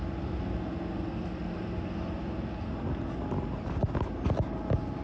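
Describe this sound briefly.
Docklands Light Railway train drawing in and stopping at the platform.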